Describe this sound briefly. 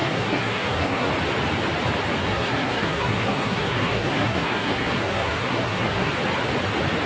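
Steady rushing of water pouring over a low weir into a small river.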